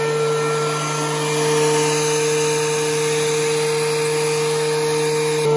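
DeWalt DW735X thickness planer running with a steady motor and cutterhead whine as a board feeds through, the hiss of the cut thicker through the middle. The sound changes abruptly near the end.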